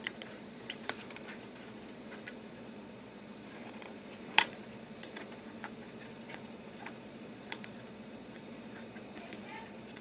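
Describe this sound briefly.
Scattered sharp clicks and taps of a small 3D-printed plastic scissor lift being handled and pried at while its printed-together sides are still a little stuck. A steady low hum runs underneath.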